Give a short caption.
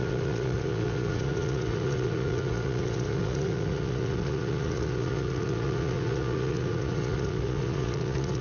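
Speedboat engine running steadily at cruising speed, an even drone over a constant rush of noise, heard from the cockpit behind the windshield.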